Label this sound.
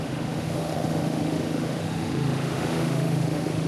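engine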